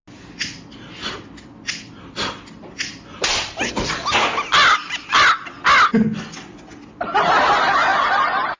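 A run of sharp slap-like hits, about two a second at first, growing louder and mixed with short voice-like cries. It ends in about a second and a half of loud rushing noise that cuts off suddenly.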